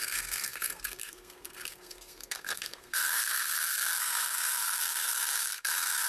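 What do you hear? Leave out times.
Ghost pepper tortilla chips rattle into the plastic bowl of a mini food chopper from a crinkly bag.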